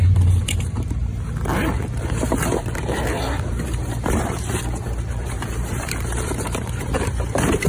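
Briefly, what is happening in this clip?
Plastic wrapping crinkling and a cardboard box scraping as parts are dug out of a shipping box.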